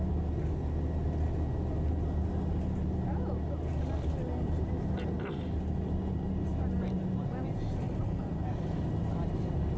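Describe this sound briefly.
Coach engine and road noise heard from inside the passenger cabin.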